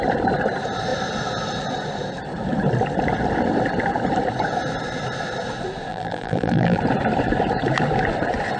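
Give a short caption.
Scuba regulator breathing heard underwater through a camera housing.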